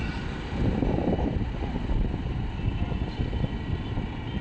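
Riding noise on a moving motor two-wheeler: a steady rumble of wind buffeting the phone's microphone over the engine and the traffic.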